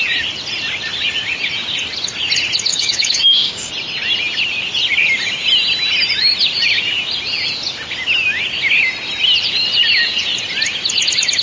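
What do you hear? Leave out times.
Outdoor nature ambience of many birds chirping at once, with a few louder calls standing out now and then.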